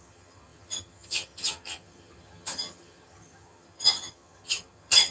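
Small metal spoon clinking against a ceramic plate while scooping brigadeiro mixture: about eight short, ringing clinks at irregular intervals, the loudest near the end.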